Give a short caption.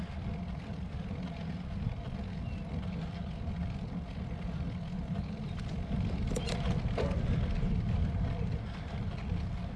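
Wind buffeting the microphone of a moving road bike: a steady low rumble.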